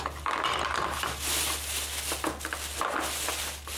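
Thin plastic shopping bag crinkling and rustling as abalone shell pieces are pulled out of it, with several short, sharp clacks of shell set down on a wooden workbench.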